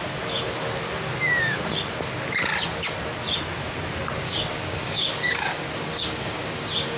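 Young lutino Indian ringneck parakeet giving short, high chirps, one every half second to a second, some sliding down in pitch. A single sharp click comes about three seconds in.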